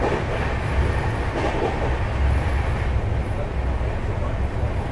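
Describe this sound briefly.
Train running noise heard from inside the lower deck of a double-decker coach: a steady rumble of wheels on the track.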